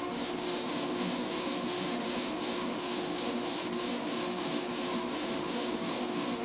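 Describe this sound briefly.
Airbrush spraying paint, a steady hiss of air broken by a few brief pauses as the trigger is let off. Under it is the steady hum of the spray booth's extractor fan.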